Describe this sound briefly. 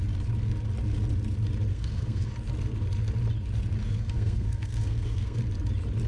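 Steady low rumble of wind and road noise from a bicycle being ridden along a road.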